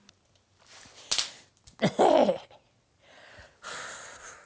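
An elderly woman breathing hard as she gets up and walks: a short breath about half a second in, a loud voiced sigh falling in pitch about one and a half seconds in, and a long breathy exhale near the end.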